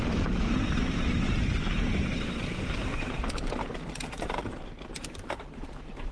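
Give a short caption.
Mountain bike rolling fast down a rocky dirt trail: loud wind rushing over the microphone mixed with tyre and frame rumble.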